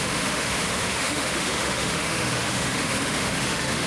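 Steady splashing of water falling from a small pond fountain onto the water's surface.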